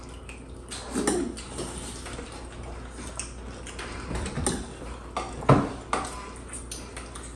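Dishes and cutlery clinking and knocking now and then, with the sharpest knock about five and a half seconds in.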